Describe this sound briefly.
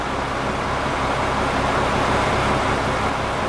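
Diesel engine of a KiHa 47 railcar idling steadily, with its exhaust note.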